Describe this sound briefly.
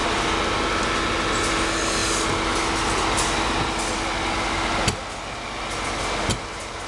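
Heavy diesel engines of a truck-mounted concrete pump and a ready-mix mixer truck running steadily during a concrete pour, with a constant hum.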